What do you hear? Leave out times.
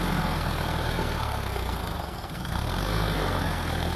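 Kubota tractor's diesel engine working under load as it drives through deep muddy water, the engine note swelling and easing again and again. Water sloshes and splashes around the wheels.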